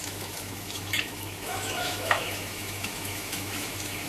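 Besan-battered onion rings deep-frying in a pan of hot oil, a steady fizzing crackle, with two faint clicks about a second apart.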